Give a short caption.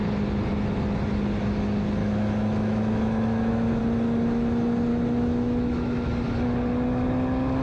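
Formula Vee race car's 1200cc air-cooled Volkswagen flat-four engine running hard, heard onboard with wind and road rush.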